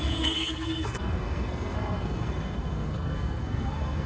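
City street traffic: a steady rumble of passing cars and scooters, with a brief higher-pitched sound in the first second.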